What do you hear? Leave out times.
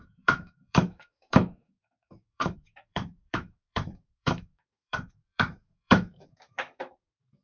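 Hand tool striking a wooden leg blank.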